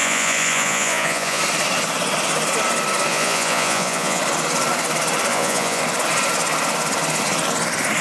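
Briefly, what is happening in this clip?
Coast Guard MH-60 Jayhawk helicopter's twin turboshaft engines running on the ground before take-off, a loud steady rush with a steady turbine whine.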